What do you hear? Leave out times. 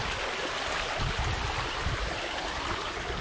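Small waterfall rushing steadily, with irregular low rumbles underneath.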